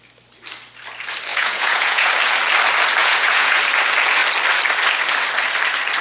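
Audience applauding, starting about half a second in, building quickly, then fading out near the end.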